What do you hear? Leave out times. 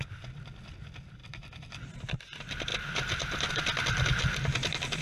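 Wind rushing and buffeting over a helmet camera's microphone during a parachute descent, with a rapid fluttering.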